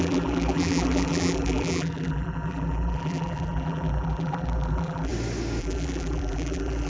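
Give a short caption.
Massey Ferguson 385's four-cylinder diesel engine running steadily under load, driving a wheat thresher through the PTO: a continuous heavy drone of engine and threshing machinery, with a thin steady whine above it in parts. The sound changes abruptly several times as the view jumps between shots.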